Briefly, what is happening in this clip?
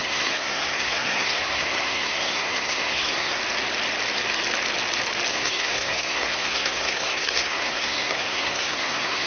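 Cubes of pork sizzling steadily in a hot wok.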